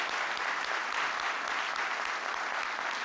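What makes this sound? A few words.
applause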